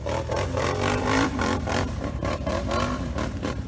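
ATV (quad bike) engine revving, its pitch rising and falling over and over, with repeated clattering knocks as the quad bounces over rough ground.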